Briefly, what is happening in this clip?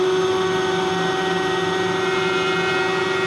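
Router in a router table running at a steady speed, a steady high-pitched hum, while a flush-trim bit notches an MDF speaker-adapter ring.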